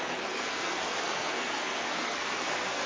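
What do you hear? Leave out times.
Rain-swollen, muddy forest stream rushing steadily over rocks and small cascades.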